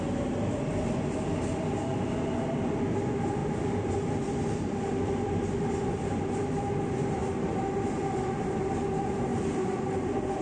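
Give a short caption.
Madrid Metro 7000-series electric train standing at the platform with a steady low equipment hum.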